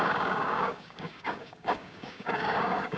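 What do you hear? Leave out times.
An angry gorilla roaring.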